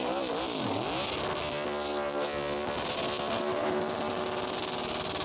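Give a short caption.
NASCAR Cup Series stock car's V8 engine revving hard through a burnout, its pitch swooping up and down again and again as the rear tyres spin and smoke.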